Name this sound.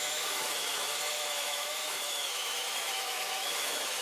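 chainsaw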